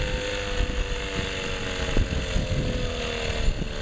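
Johnson outboard motor running steadily at low speed, its engine note sagging slightly and picking back up near the end.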